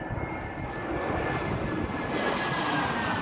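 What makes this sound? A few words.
jet airliner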